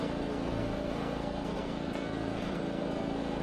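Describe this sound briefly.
Harbor Freight Predator 212cc single-cylinder four-stroke engine on a homemade motorized bicycle running steadily at cruising speed, over a haze of wind and road noise.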